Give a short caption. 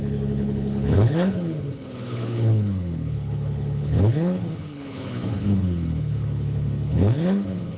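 Car engine cold start.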